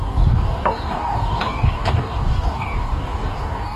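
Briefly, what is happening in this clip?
Small birds chirping at intervals over a faint outdoor background.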